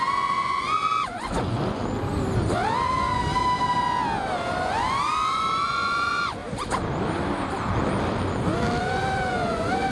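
Armattan Chameleon FPV quadcopter's brushless motors and propellers whining, heard through its onboard camera. The pitch rises and falls with the throttle. It drops sharply about a second in and again about six seconds in, as the throttle is chopped, then climbs back up.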